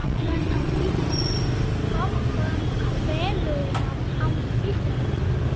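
Steady rumble of street traffic, with a sharp click about three and a half seconds in.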